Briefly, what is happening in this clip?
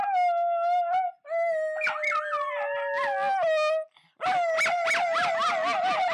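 Puppy howling, a run of about ten long howls with short breaks between them, each mostly sliding down in pitch as it goes.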